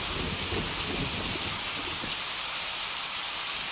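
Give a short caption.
Heavy downpour, a steady hiss of rain.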